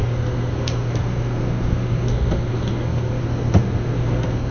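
A few faint, sharp clicks and ticks, about four, as a replacement laptop LCD panel and its connector are handled and fitted by hand, over a steady low hum.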